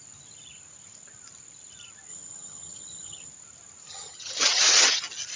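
A steady, high-pitched drone of insects in a swamp. About four seconds in there is a brief rush of noise lasting under a second, followed by a smaller one.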